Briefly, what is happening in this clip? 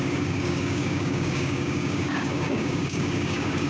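Gas stove burner running with a steady roar under a wok of frying noodles, with a faint hiss over it.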